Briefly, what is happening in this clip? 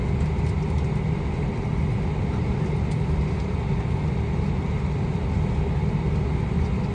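Cabin noise of an Airbus A340-500 taxiing on its four Rolls-Royce Trent 500 engines: a steady low rumble with a thin, even engine whine on top.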